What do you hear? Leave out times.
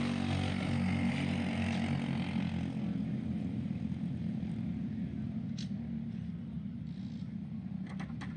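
Racing go-kart engines running at speed around the track, a steady drone from the pack.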